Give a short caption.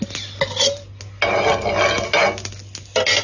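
Steel spoon scraping and clinking against a cast-iron tawa as ghee is spread over the griddle, in several strokes with short pauses between them.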